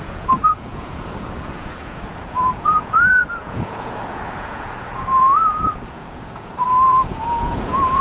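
A person whistling a tune in short phrases of clean notes, close to the microphone, ending on a held note. Underneath runs a steady hiss of wind on the microphone and wet road, with a few sharp knocks.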